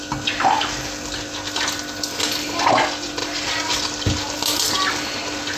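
Cooked fusilli being tipped from a steel strainer into a pan of white sauce, with soft wet slides of pasta and a few light knocks of a metal spatula against the metal, over a faint steady hum.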